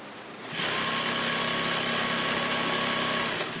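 Industrial sewing machine running steadily, its needle stitching fabric; it speeds up about three-quarters of a second in and stops shortly before the end.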